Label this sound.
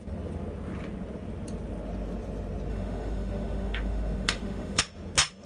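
hot shear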